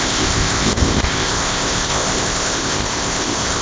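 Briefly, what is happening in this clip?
Steady hiss of a truck wheel wash's water spray jets, with water gushing into the settling tank and a low steady hum underneath.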